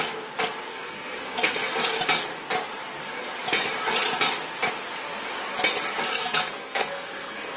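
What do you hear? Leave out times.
KT-450 rotary pillow packaging machine running while it wraps wafer biscuits.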